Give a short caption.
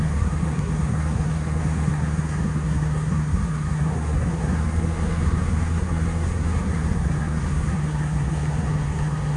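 Chevrolet 350 small-block V8 in a Land Rover Series IIA 109 running as the truck is driven, heard from inside the cab.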